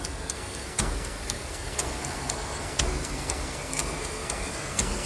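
Clock ticking steadily, about two ticks a second with a louder tick every second, over a low steady rumble.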